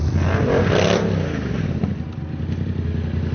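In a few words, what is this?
motorcycle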